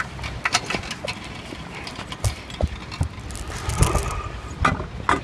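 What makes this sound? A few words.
knocks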